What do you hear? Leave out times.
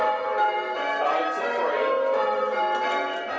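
A ring of six church bells being rung full-circle by hand in steady, even succession, one bell after another. The tenor weighs 7-3-5 cwt in A-flat, the back five were cast in 1815 by William Dobson and the treble in 1870 by John Warner & Sons.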